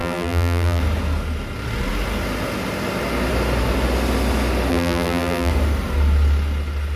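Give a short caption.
Hino Dutro crane truck's diesel engine running, its speed stepping up and down while it powers the hydraulic crane lifting a concrete utility pole.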